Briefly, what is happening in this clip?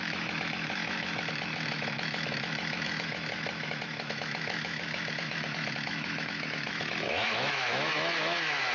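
Husqvarna 394 XP chainsaw's 94 cc two-stroke engine idling with an even firing beat.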